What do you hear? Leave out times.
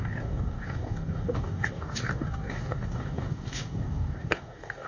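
Bulldogge puppy chewing and crunching a raw chicken leg quarter, bone and all, with wet bites and sharp cracks.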